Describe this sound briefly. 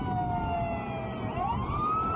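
Several police sirens wailing at once, their rising and falling tones overlapping out of step.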